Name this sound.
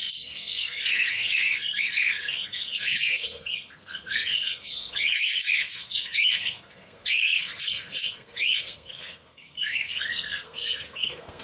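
bird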